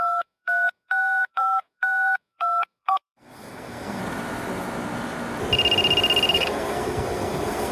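Telephone keypad tones: about eight two-tone beeps over roughly three seconds as a number is dialled. Then a steady background hum, and a little before the end a brief high ringing tone lasting about a second.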